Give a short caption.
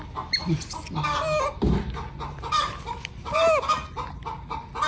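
Short animal calls repeating through the clip, clucking-like.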